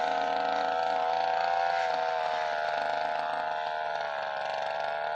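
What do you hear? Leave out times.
Backpack brush cutter's small engine running steadily, its pitch wavering a little.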